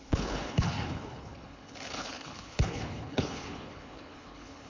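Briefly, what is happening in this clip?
Aerial fireworks going off.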